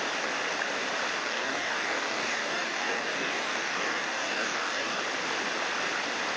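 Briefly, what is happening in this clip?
Steady rush of water from a waterfall and its stream.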